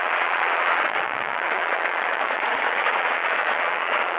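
Steady wash of sea surf breaking and churning on a rocky shore.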